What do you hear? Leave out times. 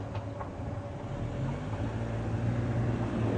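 Rumble of a vehicle passing.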